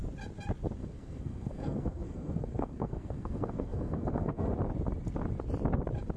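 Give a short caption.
Motorcycle engine running under way, with wind and road rumble on the handlebar-mounted microphone.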